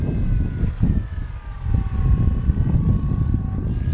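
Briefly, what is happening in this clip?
Engine of a Hangar-9 Funtana S90 radio-controlled aerobatic model airplane flying a low landing approach, its pitch falling gradually as it slows. Heavy wind buffeting on the microphone underneath.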